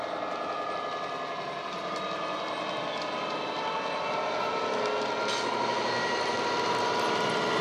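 Sound decoder in a model Class 66 diesel locomotive playing the engine sound of the real Class 66's two-stroke EMD diesel through the model's small speaker, running steadily as the train moves. It gets louder over the last few seconds.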